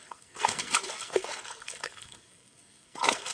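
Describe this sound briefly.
A hooked traíra (wolf fish) thrashing and splashing in shallow water while it is fought on a pole.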